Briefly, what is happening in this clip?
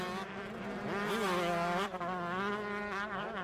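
Motocross dirt-bike engines revving hard, their pitch rising and falling repeatedly as the bikes accelerate and back off on the track.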